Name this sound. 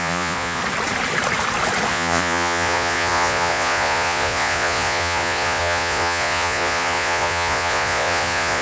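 stream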